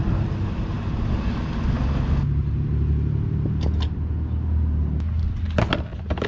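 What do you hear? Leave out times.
Truck engine and road noise heard from inside the cab.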